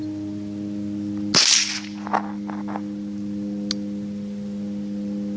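Ruger 10/22 .22 rifle firing a single shot, a sharp crack about one and a half seconds in that dies away quickly, followed by a few faint ticks and one small click a couple of seconds later.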